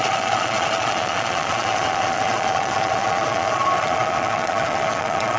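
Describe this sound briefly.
A steady mechanical hum, like an engine idling, holding two even tones throughout, with a few faint clicks.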